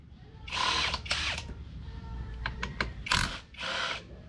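Battery-powered power tool running in several short bursts, loosening the scooter's exhaust bolts.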